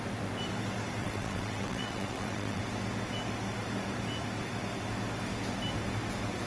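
Handheld laser welding machine running with a steady low hum and fan noise, while its touchscreen control panel gives six short high beeps as keys are pressed.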